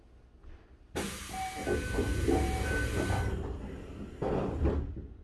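A sudden loud hiss of compressed air aboard a Toei 5300-series train car, starting about a second in and lasting a little over two seconds, with short beeps and a low rumble under it. A second, shorter burst follows about a second later, then it dies away.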